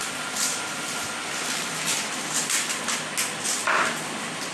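Dried maize being shelled by hand into a plastic tub: a steady faint rustle of kernels rubbed off the cobs, with scattered clicks and knocks. The loudest knock comes just before four seconds in.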